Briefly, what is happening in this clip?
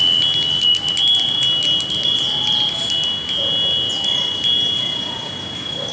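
Hanging wind chime of three metal bells ringing in the breeze.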